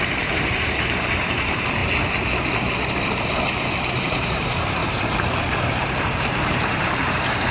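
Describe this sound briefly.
Water gushing from a pipe outlet into a shallow pond, a steady rushing and splashing that does not let up.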